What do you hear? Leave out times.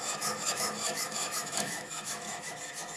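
Jeweller's piercing saw with a number 2 blade cutting 22-gauge titanium sheet, rasping in quick, even strokes.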